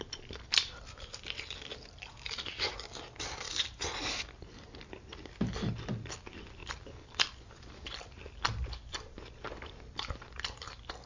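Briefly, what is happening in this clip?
A person eating close to the microphone: repeated crisp crunching and chewing of battered Korean fried food (twigim), in irregular bites and chews.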